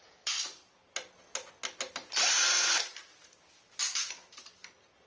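Cordless electric screwdriver whirring in four short bursts, the longest about two seconds in, as it backs out the screws holding the drive motors to a laser printer's metal side plate. Sharp clicks and taps come between the bursts.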